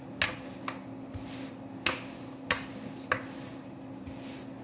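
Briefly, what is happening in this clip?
Pizza dough being pressed out by hand and rolled flat with a plastic rolling pin on a plastic-sheeted counter.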